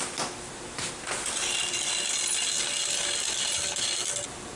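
Metal wire whisk stirring sugar into water in a glass bowl: two light clinks, then about three seconds of rapid metallic clinking and scraping against the glass that stops abruptly.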